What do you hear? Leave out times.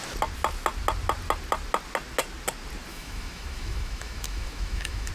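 An egg tapped against the rim of a metal frying pan.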